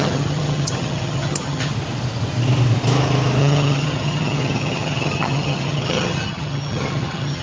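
Steady low motor hum, with a few light clicks.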